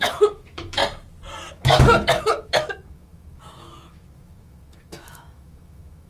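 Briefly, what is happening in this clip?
A woman in a coughing fit.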